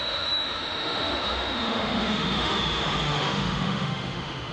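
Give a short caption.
The Rolls-Royce Dart turboprops of a Hawker Siddeley Andover C.1 on its landing roll.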